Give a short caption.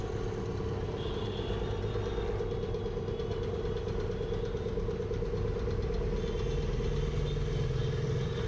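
Belt-driven double-piston (twin-cylinder) 3 HP air compressor running steadily, its 2 HP single-phase electric motor turning the flywheel and pump with an even, unbroken drone.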